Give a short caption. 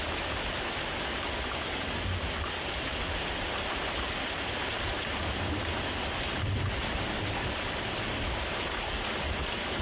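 Steady rain from a thunderstorm squall.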